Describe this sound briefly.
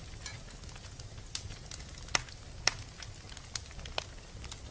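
Open cooking fire crackling: irregular sharp pops and snaps over a steady low rumble.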